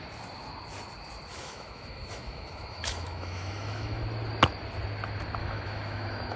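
Night insects, crickets, giving a steady high trill, with a low hum that grows louder from about halfway and a single sharp click about two-thirds of the way through.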